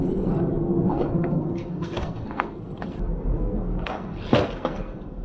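Footsteps scuffing and knocking on loose rocks and gravel: a few sharp knocks, the loudest about four seconds in, over a low steady rumble.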